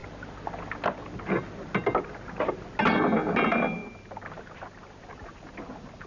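Knocks and clatter of gear aboard a sailing barge: a handful of sharp separate knocks, then a louder clatter with a brief ringing note about two and a half seconds in, over a steady low background.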